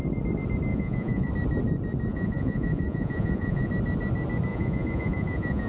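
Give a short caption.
Hang glider variometer sounding its lift tone, a thin high tone over the loud rush of wind on the microphone.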